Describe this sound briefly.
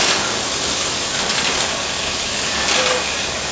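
Soybeans pouring from an overhead bin spout into a semi's hopper trailer: a loud, steady rushing hiss of grain.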